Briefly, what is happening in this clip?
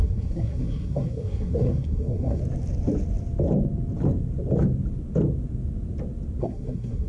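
Wind buffeting the microphone with a low rumble, while small waves slap irregularly against the boat's hull.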